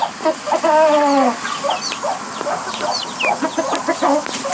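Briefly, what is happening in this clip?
Chickens clucking and pecking, with many sharp taps on a plastic dish of mealworms. A rooster crows a few times.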